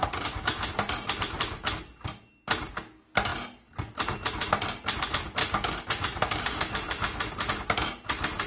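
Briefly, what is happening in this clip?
Zeta manual typewriter, made by Zbrojovka Brno, being typed on.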